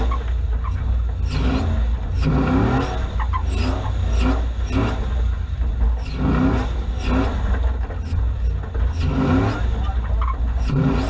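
An off-road 4WD's engine, heard from the bonnet, revving in repeated surges about every second or two over a steady deep rumble as the vehicle is driven hard along a rough, rutted track. Scattered knocks come from the vehicle jolting over the ground.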